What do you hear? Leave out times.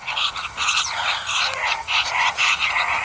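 A flock of greater flamingos calling: a dense, continuous chatter of many short, overlapping calls that never stops.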